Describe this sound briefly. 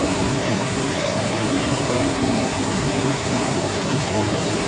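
DMG Mori NTX2000 turn-mill machining center cutting a workpiece under flood coolant: steady machine noise with coolant spraying and splashing and a faint steady whine.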